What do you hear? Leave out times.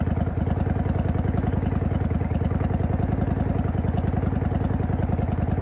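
Yamaha V-Star 650 (XVS650) motorcycle's air-cooled V-twin engine running at steady, unchanging revs.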